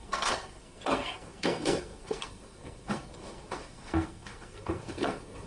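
Irregular knocks and clicks of a plastic blender's jug and base being lifted out from under the counter and set down, about eight or nine separate hits.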